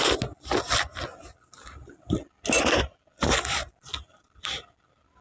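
Crinkly plastic snack wrappers crackling and rustling in about eight short, sharp bursts, which stop about four and a half seconds in.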